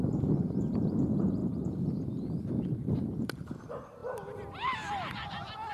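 Wind buffeting the microphone, then a single sharp crack of a cricket bat striking the ball about three seconds in. A few short, high calls follow.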